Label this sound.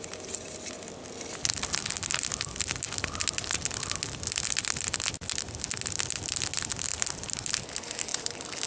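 campfire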